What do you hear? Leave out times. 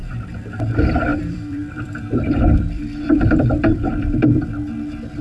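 Wind and water noise around a small open fishing boat, with a steady low hum under it and irregular knocks and clicks.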